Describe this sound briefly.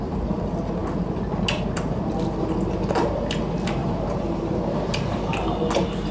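A person eating rice by hand: chewing and wet mouth sounds, with scattered sharp clicks.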